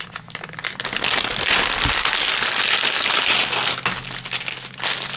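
Small plastic zip-lock bags of wooden board-game tokens crinkling as they are handled, a dense rustle that builds about half a second in and thins out near the end.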